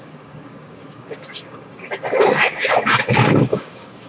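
A short run of scratchy rustling and scraping from hands at work, starting about two seconds in and lasting under two seconds.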